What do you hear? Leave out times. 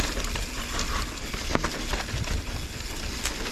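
Mountain bike ridden along a dirt forest trail, heard from a GoPro mounted on the rider: a steady low rumble of tyres and frame with frequent knocks and rattles over bumps.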